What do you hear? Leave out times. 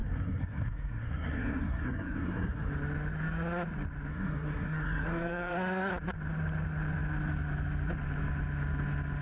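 IAME Parilla 125cc KZ single-cylinder two-stroke shifter kart engine at racing speed. Its pitch climbs again and again and breaks off sharply at the gear changes.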